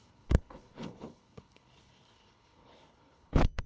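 A pickup truck door shut with a single bang that fades out. About three seconds later come two loud bangs close together, as the Chevrolet Colorado's tailgate is dropped open.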